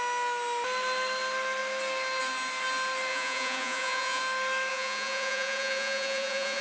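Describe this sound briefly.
Table-mounted wood router running at a steady high whine, the pitch sagging a few times as wood is fed into the bit, with the hiss of the bit cutting wood.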